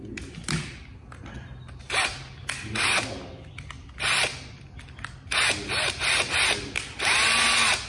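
Cordless drill run in several short trigger bursts, then one longer run of about a second near the end, its motor whine rising and falling, as a number two Phillips bit is fitted in the chuck.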